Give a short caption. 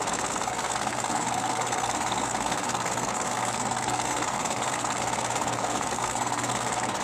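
Home-movie film projector running, a steady fast mechanical clatter.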